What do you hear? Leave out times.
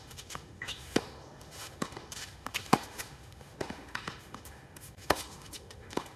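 Tennis rally on a hard court: sharp pops of racket strings striking the ball.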